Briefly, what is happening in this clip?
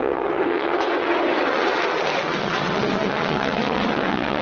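Jet noise from a Mitsubishi F-2B fighter's single General Electric F110 turbofan, loud and steady as it flies a hard turn.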